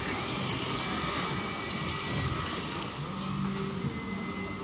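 Scalextric slot cars racing on a multi-lane routed track: small electric motors whining and the cars' wheels and guides running along the slots in a steady high whirr.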